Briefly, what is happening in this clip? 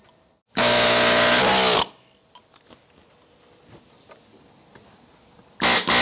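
Air-powered hand tool on a compressor hose, triggered in bursts and spinning at a steady high speed. There are a few quick blips.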